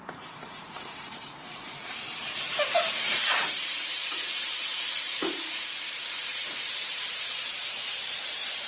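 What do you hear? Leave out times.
Air hissing out of a car tyre through its valve as the tyre is deflated.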